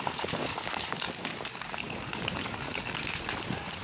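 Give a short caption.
Wildfire burning through dry undergrowth: continuous crackling with many sharp pops over a steady hiss.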